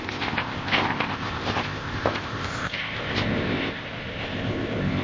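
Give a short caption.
Chevy Colorado ZR2 pickup driving on a rough dirt trail, its engine rising and falling in pitch with the throttle over crackling and rattling.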